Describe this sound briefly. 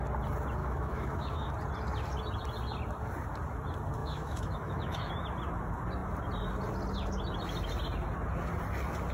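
Small wild birds chirping in quick repeated twitters over a steady low outdoor background rumble.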